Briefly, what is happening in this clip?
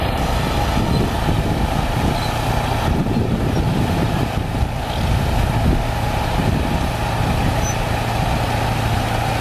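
Chetra T-20.01Ya crawler bulldozer's diesel engine running steadily as the machine pushes topsoil with its blade.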